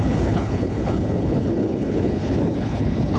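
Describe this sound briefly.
Class 156 diesel multiple unit running alongside the platform, its underfloor diesel engines running with a steady high whine over the rumble of wheels on the rails.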